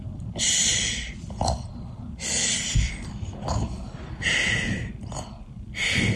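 A child doing pretend snoring: four loud, breathy exhales about two seconds apart, acting out falling asleep.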